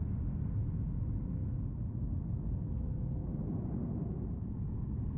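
Boeing 737-800 jet airliner heard from inside the cabin: a loud, steady rumble of engines and airflow, with a faint steady hum on top.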